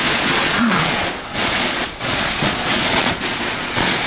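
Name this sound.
plastic sheeting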